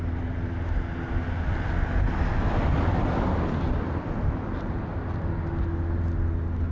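A vehicle passing on the street: road noise swells and fades, loudest about halfway through, over a steady low hum. A short high hiss comes near the end.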